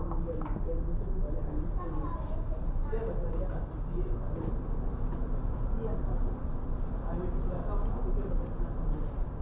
waiting room, gare de l´est
gare de l´est, waiting room, warteraum